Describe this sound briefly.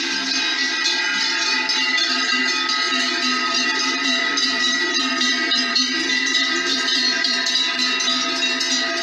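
A herd of cows wearing large cowbells, the big bells put on for the drive up to summer pasture, clanging continuously as they walk. Many bells of different pitches ring over one another without a break.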